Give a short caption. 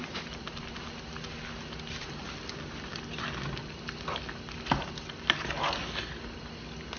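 A spoon stirring a pot of gumbo, with soft scraping and scattered knocks of the spoon against the pot.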